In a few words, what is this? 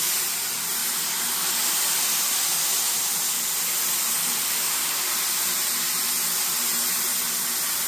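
cleaning machine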